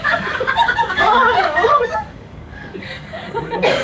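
Young people giggling and snickering, partly stifled behind hands, loudest in the first two seconds and then dying down, with a short noisy burst near the end.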